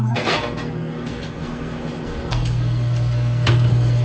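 Kitchen handling sounds: a few light clicks and knocks of utensils and dishes over a steady low hum.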